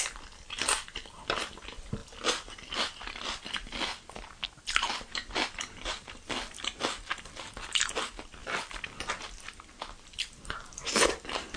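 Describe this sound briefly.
Close-miked chewing of rice and chicken stew eaten by hand, with a steady run of irregular short, sharp mouth clicks.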